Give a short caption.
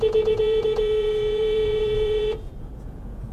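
Car horn sounding: a quick string of short honks.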